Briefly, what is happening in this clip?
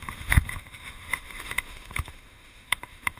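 Downhill mountain bike ridden fast down a rough dirt trail.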